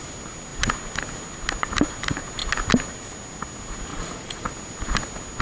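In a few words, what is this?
mountain bike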